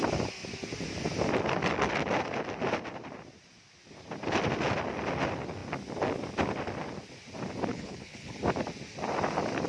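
Strong dust-storm wind gusting hard over the phone's microphone, buffeting it in surges with a short lull about three and a half seconds in.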